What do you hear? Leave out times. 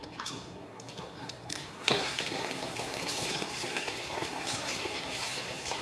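Kitchen tap running cold water into a steel bowl as hands rinse freshly boiled glass noodles under it to cool them.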